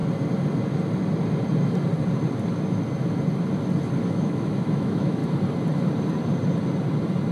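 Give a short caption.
Steady jet cabin noise of an Emirates Boeing 777 on approach, heard from a window seat beside the engine: an even low rush of engine and airflow with faint steady tones above it, unchanging throughout.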